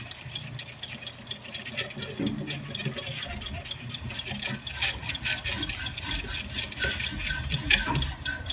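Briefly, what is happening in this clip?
Watchmaker's topping tool cutting the teeth of a small brass gear wheel, making a rapid, uneven run of fine ticks as the cutter passes tooth by tooth.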